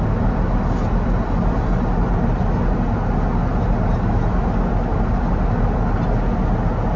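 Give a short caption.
Steady in-flight cabin noise inside an Airbus A350-1000 airliner: an even rush of air and engine noise with a low hum underneath.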